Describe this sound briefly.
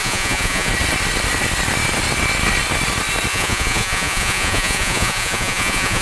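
Hanta band sawmill running, its blade sawing lengthwise through a squared teak log with a steady mechanical whir and rasp.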